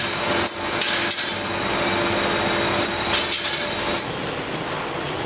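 Steel circular saw blades clinking against each other and a steel wire-mesh basket as they are handled. Several sharp metal clinks come in two groups, around half a second in and between two and a half and four seconds in, over steady background noise.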